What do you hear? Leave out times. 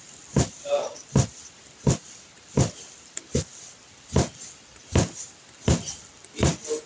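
Punch needle (magic needle) punching yarn through fabric stretched taut on a frame.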